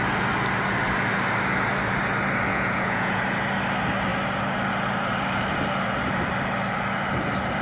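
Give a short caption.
New Holland TC56 combine harvester running as it harvests rye, a steady diesel engine drone with machinery noise.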